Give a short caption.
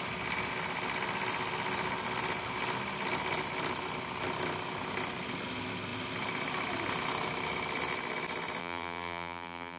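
Metal lathe running with a large steel gear spinning in its chuck: a steady machine hum.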